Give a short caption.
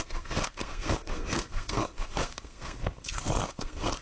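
Thin, flaky ice crunching and crackling close to a clip-on microphone: a dense, unbroken run of sharp crackles as the ice is crumbled and bitten.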